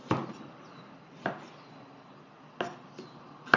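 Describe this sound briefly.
Knife chopping tomatoes on a wooden cutting board.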